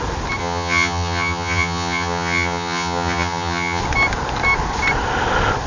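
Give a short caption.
Desert Gold metal detector giving a run of short, faint high beeps as its coil sweeps over the buried target.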